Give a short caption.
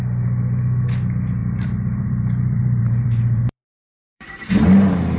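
Ferrari SF90 Stradale's twin-turbo V8 running steadily as the car pulls away at low speed.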